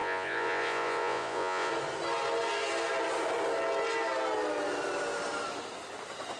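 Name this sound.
passenger train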